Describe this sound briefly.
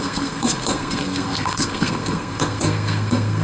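Metal spoon stirring beaten eggs and chopped parsley in a ceramic bowl, clinking irregularly against the bowl's sides.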